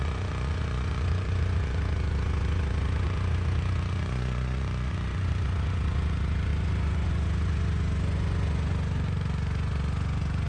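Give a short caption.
Four-wheeler ATV engine running steadily, its pitch drifting slightly up and down without any big revs.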